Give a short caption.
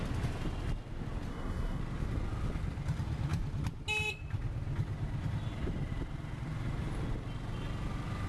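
Motorcycle riding through city traffic: the bike's engine runs under a steady low rumble of wind and road noise.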